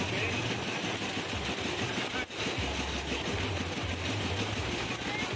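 Beaten egg frying in a wok of hot oil for telur gulung, sizzling and crackling as it is stirred with a bamboo skewer. A low engine hum runs underneath, coming and going.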